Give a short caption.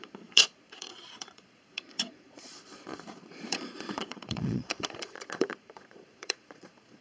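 Plastic Lego pieces of a homemade launcher clicking and scraping as it is loaded and adjusted by hand.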